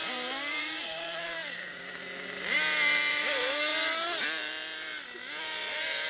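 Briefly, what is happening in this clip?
Motors of several radio-controlled cars revving on ice, with two or more pitches rising and falling against each other as the throttles open and close.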